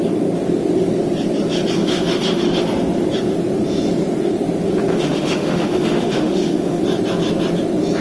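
Pencil scratching on drawing paper in several short runs of strokes, over a steady low hum.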